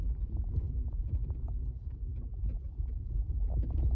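Steady low rumble of a moving car on a mountain road, engine and tyres, with scattered small knocks.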